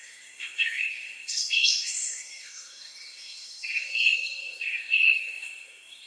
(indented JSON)
{
  "title": "Lithuania, at Alausas lake",
  "date": "2011-05-29 18:10:00",
  "description": "last days of spring...summer is here",
  "latitude": "55.60",
  "longitude": "25.71",
  "altitude": "145",
  "timezone": "Europe/Vilnius"
}